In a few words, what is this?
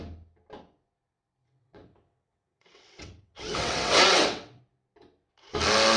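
cordless drill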